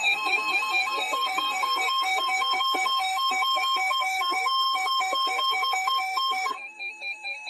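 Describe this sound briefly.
Several NOAA weather radios going off at once: rapid pulsing beeps layered with steady alert tones, set off by a tornado warning.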